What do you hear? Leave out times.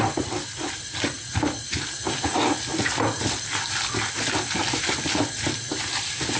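Silicone spatula stirring grated cassava and egg in a glass bowl: a run of irregular light clicks and scraping knocks against the glass.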